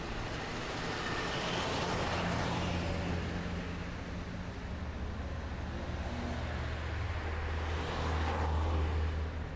Perugia, Italy - fast traffic in the citycenter